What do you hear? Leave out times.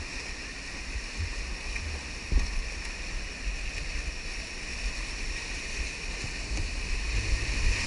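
Whitewater rapids rushing steadily around a kayak, heard close up from the boat, with a few sharp knocks and thumps from the paddle and water striking the boat.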